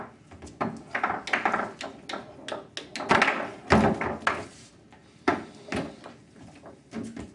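Foosball table in play: the ball cracking against the plastic men and the cabinet walls and the rods knocking, as irregular sharp clacks in clusters, with the loudest flurry a little before the middle.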